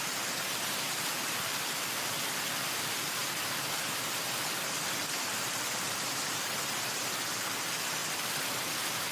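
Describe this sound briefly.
A waterfall: a steady, even rush of falling water, bright and hissy rather than deep, with little low rumble and no change throughout.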